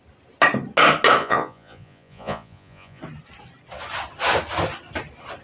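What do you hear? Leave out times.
Irregular wooden knocks and rubbing from a rolling pin and kitchen utensils as wheat-flour roti dough is rolled out and handled.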